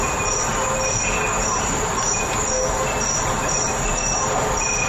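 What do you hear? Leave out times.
Forest ambience with birdsong.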